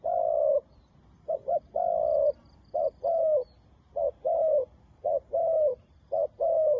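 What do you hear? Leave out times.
Spotted doves cooing over and over in short phrases of two or three low notes, with brief pauses between phrases. Faint high twittering of a small bird sounds now and then.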